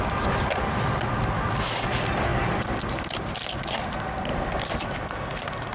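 Crinkling and crackling of a clear plastic sandwich container as it is handled and opened, an irregular scatter of sharp crackles.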